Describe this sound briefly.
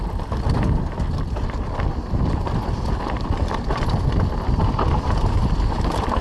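Mountain bike ridden along a dirt singletrack: steady wind buffeting on the microphone over the rumble of the tyres on the trail, with frequent knocks and rattles as the bike runs over bumps.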